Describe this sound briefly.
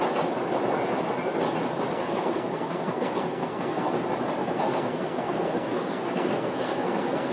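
Yoro Railway electric train running at steady speed, heard from inside the rear of the car: a continuous rumble of wheels on rail with scattered short clicks from the track.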